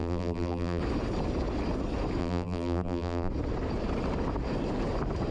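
Steady rush of wind over a GoPro's microphone as a mountain bike descends dry dirt singletrack at speed, mixed with tyres rolling on the dirt and scattered small rattles and knocks from the bike.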